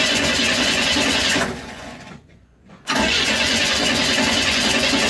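An old ice cream truck's engine cranking on the starter without firing, in two attempts with a short pause between. The owner follows it by tapping the starter.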